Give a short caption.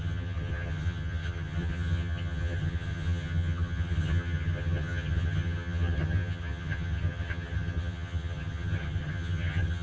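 Wind buffeting the microphone with the steady rush of water along the hull and wake of a small sailboat under way, its outboard tilted up out of the water.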